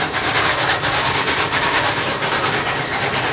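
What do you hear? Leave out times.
Shay geared steam locomotive No. 5 working upgrade.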